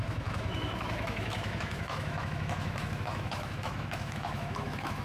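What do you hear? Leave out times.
Hoofbeats of a Marwari horse walking under a rider on a packed dirt lane: a run of uneven clip-clop knocks.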